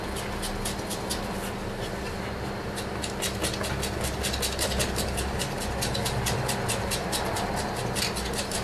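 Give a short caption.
Rapid, irregular light clicking of 3D-printed plastic parts as the sight's adjustment wheel is turned by hand, threading the mounting part through its hole.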